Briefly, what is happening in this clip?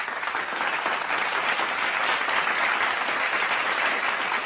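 A crowd applauding.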